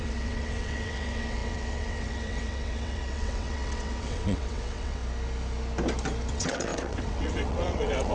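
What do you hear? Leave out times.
A vehicle engine idling steadily close by.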